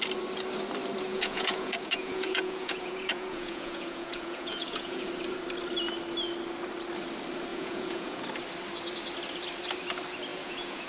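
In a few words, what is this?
machete on bamboo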